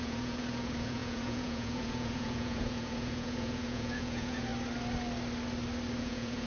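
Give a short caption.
Steady mechanical hum with one constant droning tone and a low rumble underneath, unchanging throughout.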